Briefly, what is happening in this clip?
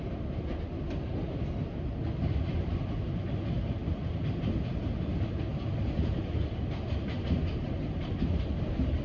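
R62A subway car running between stations, heard from on board: steady rumble of steel wheels on rail.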